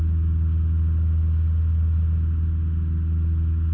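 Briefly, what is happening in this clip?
Cessna 152's four-cylinder Lycoming O-235 engine and propeller running steadily in flight, heard from inside the cockpit as a loud, even, low drone.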